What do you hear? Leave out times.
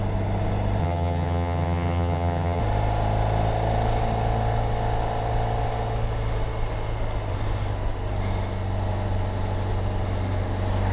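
Motorcycle engine running at a steady cruise under way, its note drifting slightly up and down, over a constant rush of wind noise.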